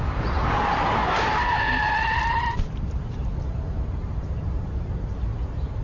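Car tyres screeching in a hard skid for about two seconds, stopping sharply with a click, over a low steady rumble.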